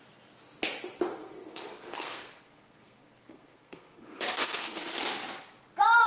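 A line of dominoes toppling in a quick clattering run lasting about a second and a half, after a few light clicks of the pieces being handled. Right after, a child squeals.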